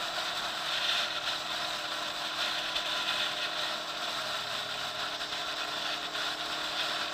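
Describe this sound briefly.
Motorcycle engine running at cruising speed with steady wind and road noise.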